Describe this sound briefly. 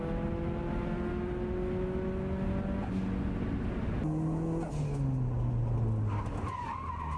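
Turbocharged SR20DET four-cylinder of a Nissan S13 Silvia accelerating hard through the gears, heard from inside the cabin: revs climb and drop back at each upshift.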